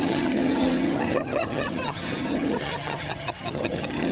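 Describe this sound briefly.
Enduro dirt bike engines revving up and down as riders take the jumps and ramp close by, the pitch rising and falling with the throttle.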